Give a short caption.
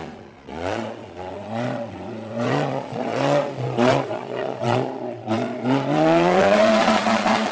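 Maruti Gypsy 4x4's engine revving hard in repeated throttle bursts as it climbs over loose dirt mounds, its pitch rising and falling with each burst.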